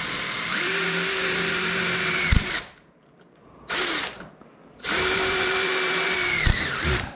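Power drill with a 7/32-inch bit boring through metal conduit: two long runs of a couple of seconds each with a short blip between, each with a steady motor whine that winds down as the trigger is released.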